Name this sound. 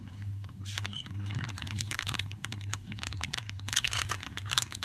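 plastic bag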